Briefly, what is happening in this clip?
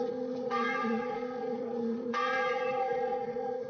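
Church bells ringing, repeated strikes each leaving a long ringing tone.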